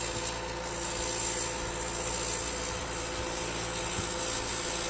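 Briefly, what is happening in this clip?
A heavy vehicle engine running steadily.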